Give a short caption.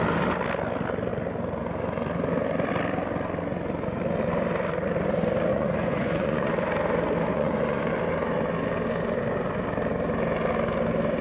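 Bell 412 four-bladed twin-engine helicopter flying past, with a steady rapid rotor beat and a steady low hum.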